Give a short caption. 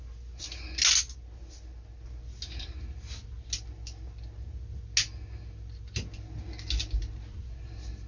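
Scattered small metallic clicks and taps from handling the parts of a partly disassembled Ruger Redhawk revolver's action.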